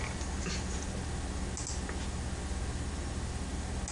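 A few faint clicks of a computer mouse, two of them in quick pairs, one pair near the end, over a steady low electrical hum.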